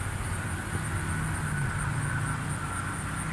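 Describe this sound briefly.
Steady outdoor ambience: a continuous low rumble under a rapid, even, high-pitched pulsing.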